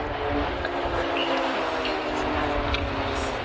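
Pilatus PC-9 turboprop trainers flying overhead in formation: a steady engine and propeller drone that slowly falls in pitch as the aircraft pass, over a low rumble.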